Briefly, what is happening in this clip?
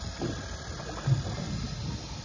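Deep-sea fishing reel being cranked by hand, its gears clicking irregularly as the line is wound up over the last few tens of metres, over a steady hiss of wind and water.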